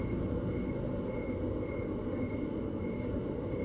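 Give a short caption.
Steady low rumbling background noise with a faint high-pitched pulse repeating at an even rate.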